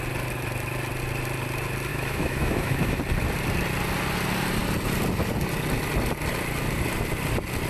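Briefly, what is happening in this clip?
Motorcycle engine running steadily while riding, with wind on the microphone.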